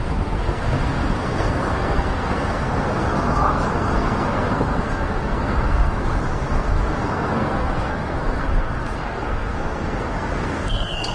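Steady city road traffic noise, the rumble of passing vehicles. Near the end a siren starts, warbling quickly up and down.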